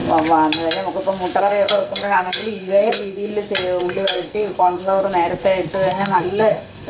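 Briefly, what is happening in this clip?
Metal ladle stirring sliced onions and curry leaves frying in oil in a metal pan: repeated metal-on-metal scraping and clinks over a sizzle, in bouts with brief pauses between them.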